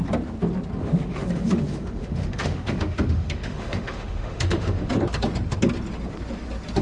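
Floating glacier ice crackling and popping in the water: irregular sharp clicks over a low, steady rumble.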